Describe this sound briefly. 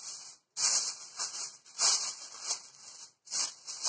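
Aluminium foil crinkling and rustling in irregular bursts as a sheet is spread over a glass baking dish and crimped around its rim.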